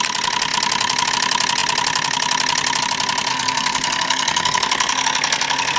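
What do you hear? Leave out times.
Antique Bing hot-air (Stirling) engine running steadily: a rapid, even mechanical clatter from its piston and crank, with a steady whining tone.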